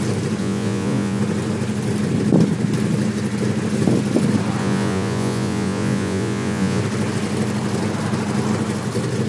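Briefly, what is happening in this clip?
1968 Dodge Charger R/T's V8 idling through its exhaust with a steady, even note and a few short sharp blips, running on a carburettor that the owner says badly needs replacing.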